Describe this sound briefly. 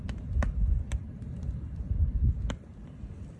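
Wood fire crackling in a stove made of stacked steel wheel rims.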